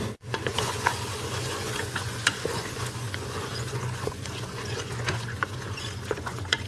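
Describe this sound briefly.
Lamb pieces and tomato paste sizzling in a hot metal pot while a wooden spoon stirs them, with many small clicks and scrapes of the spoon against the pot.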